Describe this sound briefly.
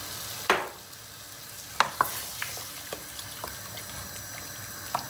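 Water sizzling as it goes into a hot pot of browned chicken and vegetables.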